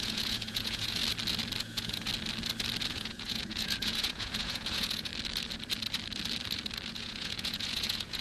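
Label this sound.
motorcycle wind noise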